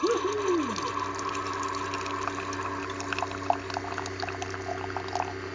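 Keurig single-serve coffee maker brewing: a thin stream of coffee pours and trickles into a ceramic mug over the machine's steady hum, with small scattered drips.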